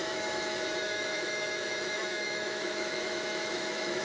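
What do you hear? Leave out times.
Superkart's two-stroke engine running at high revs, heard onboard over steady wind and engine noise. The note holds high and even.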